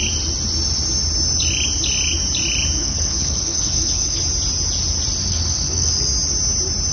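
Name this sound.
insects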